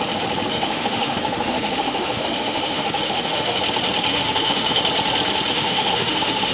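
Vehicle engine running steadily amid street noise, with a brief dropout near the end.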